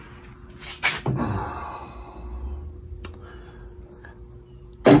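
Handling noises at a workbench: a few clicks and knocks of parts and tools being moved, with a brief low murmur about half a second in and a sharp knock near the end.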